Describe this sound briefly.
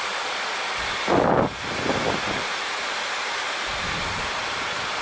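Steady rushing airflow noise inside a Boeing 737 cockpit on final approach.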